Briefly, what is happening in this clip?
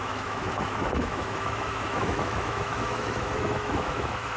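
Toyota Tacoma pickup rolling slowly down a dirt road, its engine running with a steady low hum over the crunch of tyres on gravel, and a few sharp knocks from stones.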